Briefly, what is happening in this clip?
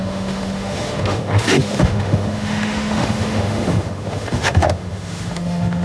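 Steady low hum inside a BMW's cabin, broken by a few sharp knocks and clunks.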